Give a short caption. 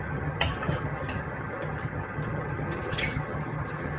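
Irregular light clicks and taps of a thin steel clay blade against polymer clay and the tile work surface as clay is trimmed.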